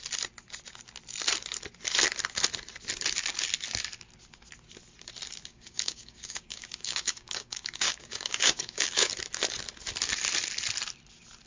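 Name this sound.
card pack wrapper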